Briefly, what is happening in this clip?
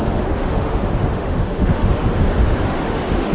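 Ocean surf breaking and washing up a sandy beach, a continuous rushing wash that swells and eases as waves come in, with wind rumbling on the microphone.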